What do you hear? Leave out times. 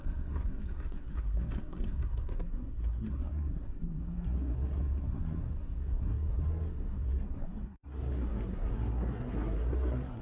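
Land Rover 4x4's engine pulling steadily at low revs as it crawls up a rocky green lane, heard from inside the cab, with occasional knocks of stones under the tyres.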